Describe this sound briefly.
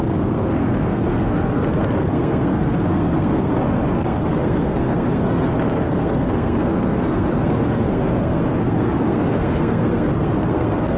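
Steady wind, tyre and engine noise inside a police patrol car travelling at about 130 mph.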